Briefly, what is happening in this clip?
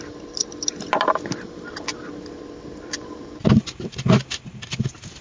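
Small plastic LEGO pieces clicking and rattling as they are handled and pressed onto a brick model, in scattered clicks and short bursts of rattling.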